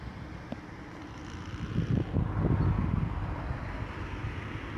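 Wind buffeting the microphone in irregular low gusts about two seconds in, over steady outdoor background noise.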